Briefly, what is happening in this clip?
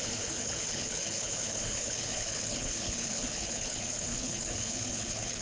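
A small engine running steadily at low speed, mixed with even road and wind noise while moving.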